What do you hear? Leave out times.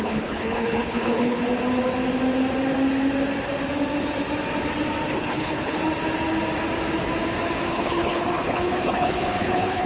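Mumbai suburban electric multiple-unit local train pulling out, its traction motors whining in several tones that rise steadily in pitch as it gathers speed.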